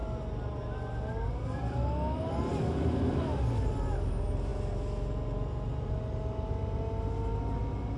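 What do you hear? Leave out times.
Solaris Urbino 18 IV articulated bus with a DAF diesel engine and Voith Diwa 6 automatic gearbox pulling away. The engine pitch climbs and drops several times as the gearbox shifts up.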